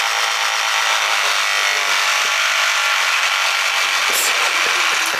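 Electric hair clipper buzzing steadily as it is run through hair on the head, with a brief rustle about four seconds in.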